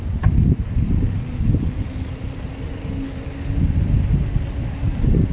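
Wind buffeting and road rumble on the microphone of a camera riding a bicycle through city traffic, with a steady low hum through the middle and a single click about half a second in.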